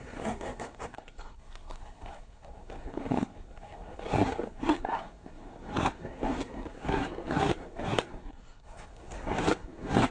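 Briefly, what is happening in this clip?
Soft shaved ice crunching as it is bitten and chewed close to the microphone, with handfuls squeezed and scooped from the tub.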